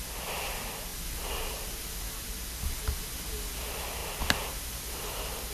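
Steady low hum and hiss of microphone background noise, with several short breathy noises and two sharp clicks. The louder click comes about four and a half seconds in.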